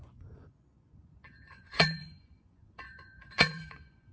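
Yellow non-spring-loaded manual post driver slammed down onto a steel T-post twice, about a second and a half apart. Each strike is a sharp metallic clang that rings on briefly.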